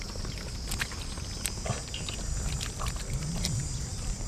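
Bare hands digging and scooping in wet paddy mud, giving scattered short wet clicks and squelches. A steady high-pitched drone runs under it and fades near the end.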